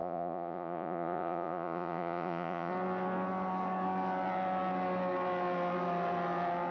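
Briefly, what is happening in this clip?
Racing outboard engines of three-point hydroplanes running flat out as the boats race past, a steady high-pitched engine drone with more than one engine overlapping.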